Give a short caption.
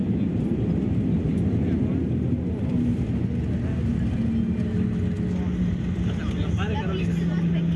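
Cabin noise of a Boeing 737 rolling out on the runway just after landing.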